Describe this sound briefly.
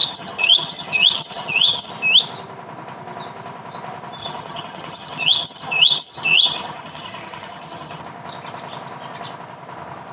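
Cinereous tit (gelatik batu) singing: three bursts of quick, repeated whistled notes, each note dropping sharply in pitch, with scattered short chirps between them. A faint steady hum runs underneath.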